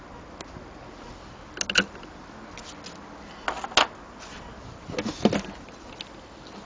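Handling noise around an antique hand-crank sewing machine: a few scattered clicks and knocks, the sharpest a little past halfway and a short cluster near the end, over a steady faint hiss.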